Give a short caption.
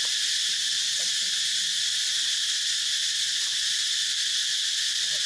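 Dense, steady chorus of forest insects, a high shrill hiss that does not let up.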